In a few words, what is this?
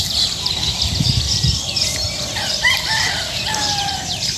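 rooster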